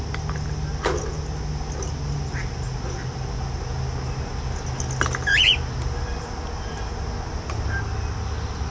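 Ducks quacking, with one short, harsh squawk about five and a half seconds in, over a steady low hum.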